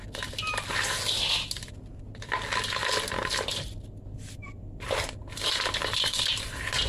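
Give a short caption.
Dry sand-cement mix crumbled by hand and falling into a stainless steel bowl: irregular gritty crunches and the patter of grains on the steel, which now and then rings faintly.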